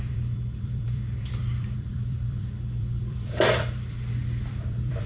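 Steady low hum of background machinery or electrical hum, with a single sharp knock a little under three and a half seconds in.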